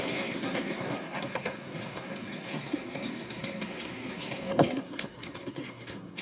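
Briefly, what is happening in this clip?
Kitchen faucet running as hands are washed under it in a stainless steel sink.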